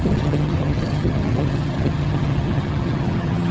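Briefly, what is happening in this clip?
Mercedes-Benz Unimog's diesel engine labouring under load as the truck climbs a steep dirt hill.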